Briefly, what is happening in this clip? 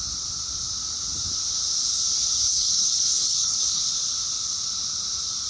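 A dense chorus of Brood X periodical cicadas.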